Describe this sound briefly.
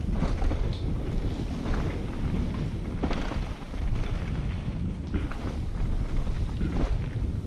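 Wind rumbling on an action camera's microphone during a mountain-bike descent, with frequent knocks and rattles from the bike over rough trail.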